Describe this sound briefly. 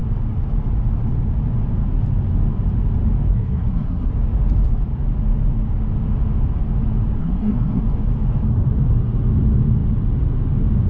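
2006 BMW 630i's straight-six engine and tyre road noise heard inside the cabin while driving at steady speed.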